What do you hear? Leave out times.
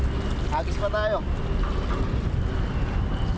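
Wind buffeting the microphone over river water, with splashing as a cast net is hauled dripping out of the water, gathered and thrown back in.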